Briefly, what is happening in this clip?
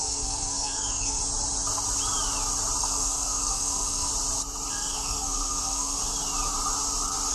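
A steady, high-pitched insect chorus.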